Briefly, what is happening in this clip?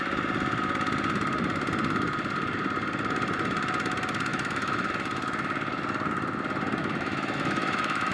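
Single-cylinder diesel engine of a two-wheel walking tractor running steadily under a heavy load, hauling a trailer stacked with rice sacks.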